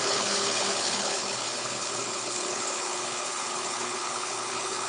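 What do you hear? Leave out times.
Benchtop milling machine cutting a slot with a quarter-inch end mill: steady motor hum under the hiss and chatter of the cut.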